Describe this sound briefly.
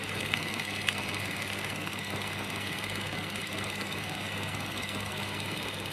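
A steady mechanical running noise with a faint high whine and a low hum.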